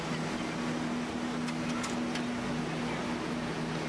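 Steady mechanical hum of a railway train standing at the platform with its machinery running, with a few faint clicks about two seconds in.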